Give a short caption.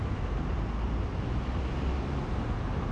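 Road noise from a moving vehicle.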